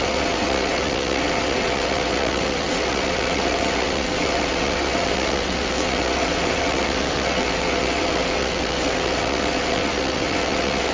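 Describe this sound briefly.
Océ Colorado 1650 wide-format UVgel roll printer running while it prints.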